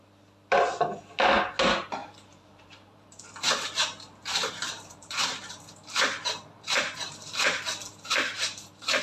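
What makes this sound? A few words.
knife chopping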